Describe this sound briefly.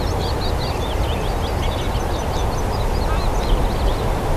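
Small birds singing in short high chirps over a low steady rumble.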